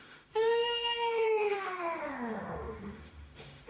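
A long, drawn-out wailing cry that holds one pitch for about a second, then slides steadily down and fades.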